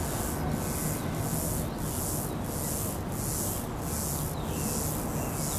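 Outdoor daytime ambience: a high hiss pulsing evenly about twice a second, with faint bird chirps and a low steady rumble underneath.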